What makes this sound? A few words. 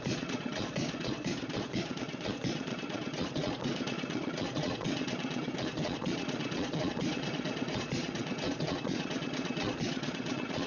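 gas engine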